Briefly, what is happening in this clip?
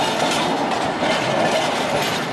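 A Tosaden streetcar running along the rails through a road intersection, mixed with cars and vans driving past.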